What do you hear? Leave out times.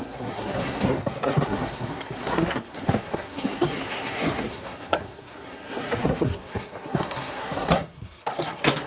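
Cardboard boxes and a metal step ladder being shifted and set down: rustling cardboard with many sharp knocks and clatters.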